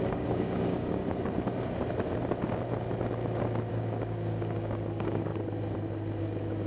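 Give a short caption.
BMW R 1200 GS flat-twin engine running under way, with wind noise.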